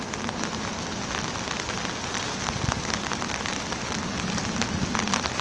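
Steady rain, with many small drops ticking close to the microphone.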